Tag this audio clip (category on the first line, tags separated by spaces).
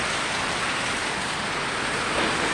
Sound effects > Natural elements and explosions
thundershower weather thunderstorm typhoon